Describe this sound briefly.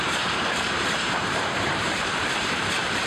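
Freight wagons of a long train rolling past on the rails, their wheels clicking over the rail joints.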